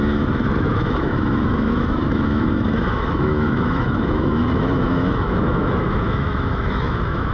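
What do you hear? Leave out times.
KTM EXC 300 two-stroke dirt bike engine, fitted with a SmartCarb 2 carburettor, under way. It revs up and backs off again and again as the rider accelerates and lets off the throttle.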